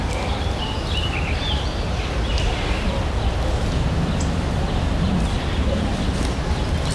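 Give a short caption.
Outdoor ambience: a steady low rumble of wind with a few short, faint small-bird chirps, and one sharp click late on.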